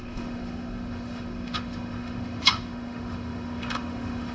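Wrench working on the torque converter bolts at the flex plate: four short, sharp metallic clicks, roughly one a second, over a faint steady hum.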